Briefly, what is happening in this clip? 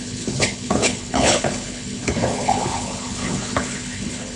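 Steel spoon stirring and scraping a dry, crumbly gram-flour (besan) mixture as it roasts in an aluminium pan, with irregular clinks of the spoon against the pan, over a steady low hum.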